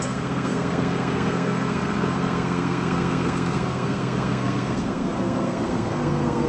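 Interior drone of a 1997 Nova Bus LFS city bus under way: a steady engine and drivetrain hum over road noise. Near the end a whine slowly falls in pitch.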